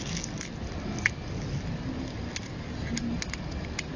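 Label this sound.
tweezers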